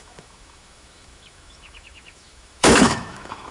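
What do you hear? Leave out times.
Tactical shotgun firing a single Winchester sabot slug through a rifled choke.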